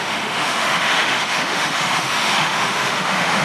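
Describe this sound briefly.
Boeing 737 jet engines running loud and steady as the airliner taxis and turns close by.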